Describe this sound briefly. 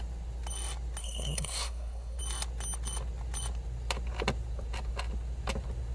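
Scattered clicks and knocks of hands and a tool working on the van's air-conditioning blower fan assembly under the dashboard, over a steady low hum.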